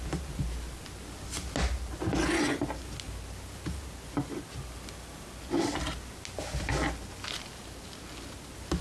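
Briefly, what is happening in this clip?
Hand-embroidery handling noises: an embroidery hoop and cotton fabric being moved about on a wooden desk.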